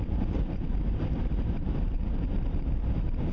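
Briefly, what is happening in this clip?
A vehicle driving along, heard from inside the cab: a steady rumble of engine and road noise with no change in pace.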